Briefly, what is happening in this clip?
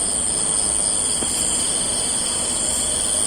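Crickets chirping in a steady high-pitched trill.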